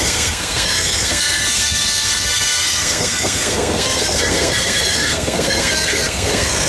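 Die grinder with a conical grinding stone grinding cast iron on a cracked tractor transmission housing: a high whine over the hiss of grinding, its pitch sagging and recovering several times as the stone is pressed into the metal and eased off.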